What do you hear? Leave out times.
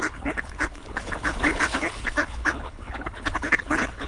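A group of ducks quacking, many short calls overlapping with no pause.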